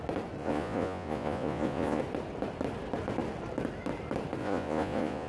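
Fireworks display: aerial shells and firecrackers going off in a dense, irregular run of sharp bangs and pops, several a second.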